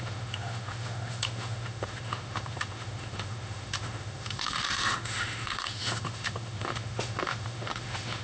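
Eating cooked pig leg by hand: chewing and the skin and meat being pulled apart, with scattered sharp clicks and a denser crackling stretch about four and a half to five and a half seconds in.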